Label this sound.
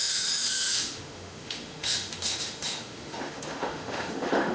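servo motor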